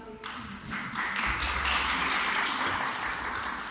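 Audience applauding in a hall, a short burst of clapping that swells about a second in and eases off near the end.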